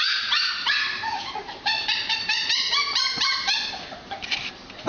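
A litter of six-week-old Scottish Terrier puppies yipping and barking, high-pitched calls several a second that thin out and fade in the last second or so, with a sharp knock near the end.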